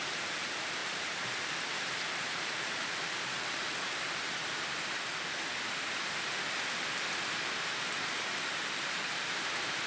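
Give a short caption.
Heavy rain falling steadily on wet ground and puddles, a dense, even hiss of drops.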